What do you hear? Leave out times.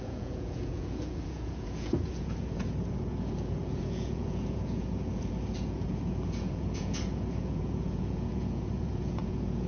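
Cabin noise of a New Flyer XN40 compressed-natural-gas city bus driving: the engine runs steadily under a constant rumble of road noise.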